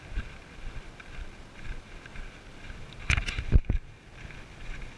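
Footsteps and trekking-pole taps on a dirt track, in a steady walking rhythm of about two a second. Past the middle comes a short cluster of sharp knocks, the loudest a single hard thump.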